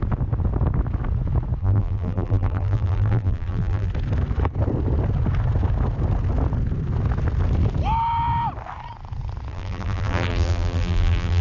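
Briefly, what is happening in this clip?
Wind buffeting the action camera's microphone during a parachute canopy flight: a loud, steady rumble with gusty swells.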